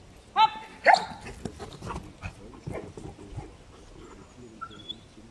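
A dog gives two short, high-pitched barks about half a second apart, roughly half a second in; the second falls in pitch.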